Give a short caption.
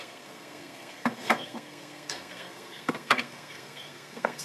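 Irregular knocks and clicks of wood and hand tools being handled in a workshop.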